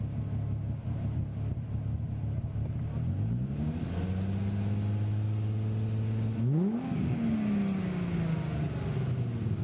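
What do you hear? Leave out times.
Keys jangling and clicking at the ignition.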